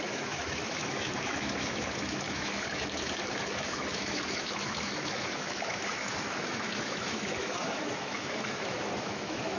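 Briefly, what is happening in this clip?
Steady rush and splash of running water from a stone courtyard fountain.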